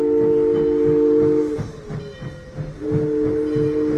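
Steam locomotive's chime whistle blowing two long blasts, each a steady chord of several notes. The first ends about two seconds in and the second begins about a second later. A regular low beat from the running train lies underneath.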